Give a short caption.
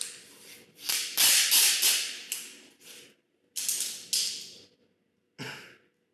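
Utility knife blade scraping at the edge of a TV LCD panel's glass, prying up the polarizer film.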